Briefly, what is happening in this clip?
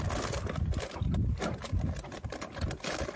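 Wind buffeting the microphone with an uneven low rumble, over choppy lake water slapping and splashing against a boat's hull.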